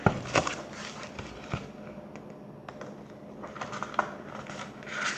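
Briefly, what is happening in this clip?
Paper pages of a paperback picture book rustling as it is handled and its pages are turned, with a few sharp taps. It comes in two spells.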